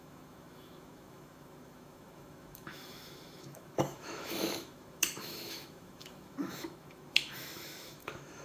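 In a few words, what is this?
person drinking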